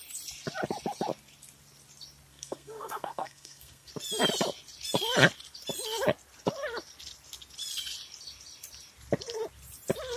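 White Pekin-type domestic ducks giving short, low quacks and chatter while they feed, in clusters of a few calls with quiet gaps between; the busiest, loudest run comes about halfway through.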